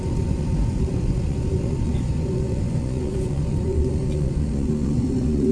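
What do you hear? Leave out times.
Jet airliner engines heard from inside the cabin as the plane lines up on the runway: a steady low rumble with a steady whine.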